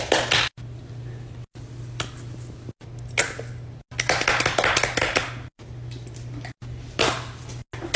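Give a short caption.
Fidget toys being handled on a paper-covered table: single sharp taps, and runs of quick clicking pops from silicone pop-it bubbles being pressed, in short bursts separated by brief gaps.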